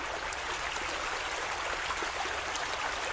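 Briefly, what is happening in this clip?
Small forest spring trickling over rocks.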